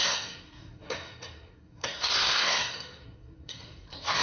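Handheld power tool running bolts on an engine, in three short bursts of about a second each, about two seconds apart.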